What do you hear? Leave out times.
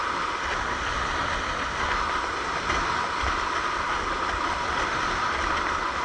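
Water rushing and hissing along a windsurf longboard's hull as it sails at speed, with wind buffeting the microphone.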